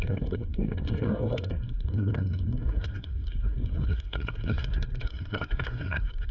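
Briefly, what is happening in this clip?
A four-inch gold suction dredge's nozzle sucking up streambed gravel, heard underwater through a waterproof camera case: a heavy, muffled rumble with rocks knocking and clattering into the intake, and a steady drone from the dredge's engine running under it.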